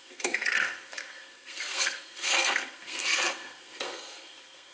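Scraping and rubbing of plastic popsicle holders and a plate being handled and shifted: about five rasping scrapes in quick succession, then a sharp click about three and a half seconds in.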